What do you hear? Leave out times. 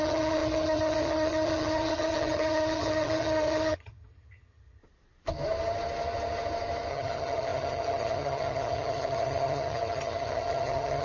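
Mini lathe's motor whining steadily as it spins the four-jaw chuck. A few light clicks come first.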